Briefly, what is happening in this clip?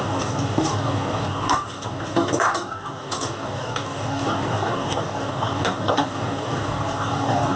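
A wooden spatula stirring and turning fried vegetables through thick sauce in a metal wok, with scraping and a few sharp knocks against the pan.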